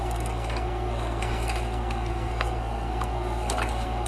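A few faint clicks and taps from handling a plastic-and-metal solar flood light, over a steady low hum.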